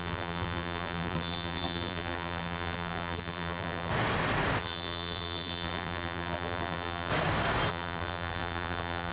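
Steady road traffic noise from a busy street, a continuous engine rumble, with two short high-pitched tones about one and five seconds in.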